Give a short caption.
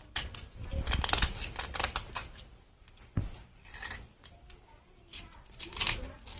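A small blade scraping a clay bread bar in quick, raspy strokes.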